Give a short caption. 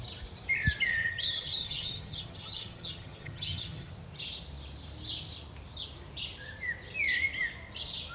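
Several garden birds singing: a dense run of short, high chirps throughout, with a few lower sliding whistled phrases in between.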